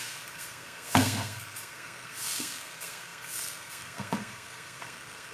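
Two sharp knocks about a second and a half apart, like a door or cupboard or a hard object being set down in the kitchen, with fainter rustling and scraping noises between them.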